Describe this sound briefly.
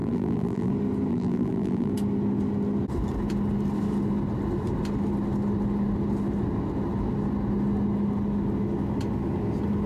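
Cabin noise of a Boeing 737 MAX 8 taxiing, heard from a window seat: the steady rumble of its CFM LEAP-1B engines at low power, with airflow.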